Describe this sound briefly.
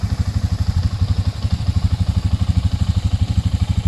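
2001 BMW F650GS's 652 cc single-cylinder four-stroke engine idling, a steady, even beat of exhaust pulses.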